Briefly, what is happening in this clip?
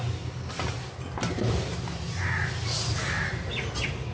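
Hand kneading a crumbly flour-and-ghee dough into a stiff dough in a stainless-steel bowl: irregular rubbing and pressing of the dough, with a few sharp clicks against the steel, over a low steady hum.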